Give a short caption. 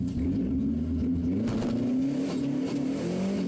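Mazdaspeed3's turbocharged 2.3-litre four-cylinder engine with its downpipe dumped, heard from inside the cabin, revving up and falling back as it accelerates through the gears.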